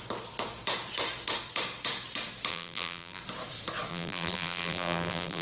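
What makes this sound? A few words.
spoon stirring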